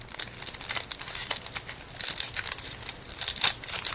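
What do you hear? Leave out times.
Foil wrapper of a 2002 Topps Total baseball card pack being torn open and crinkled by hand: a dense run of sharp crackles.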